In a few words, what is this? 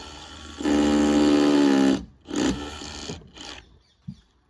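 drill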